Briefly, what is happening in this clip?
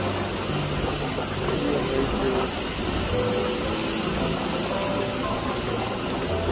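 Heavy rain falling, a dense steady hiss.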